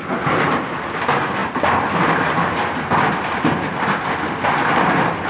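Heavy hailstorm with rain: a dense, loud clatter of many hailstones striking the ground and surrounding surfaces.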